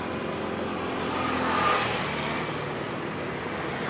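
Road traffic noise: a steady wash of passing cars, swelling slightly about halfway through.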